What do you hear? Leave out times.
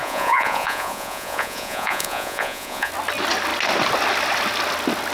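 Table-tennis rally.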